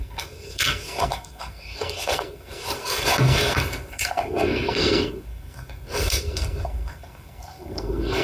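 Hands and a small flat screwdriver working on a TV power-supply circuit board: a few sharp clicks and taps, the loudest about three seconds in, with soft scraping between them.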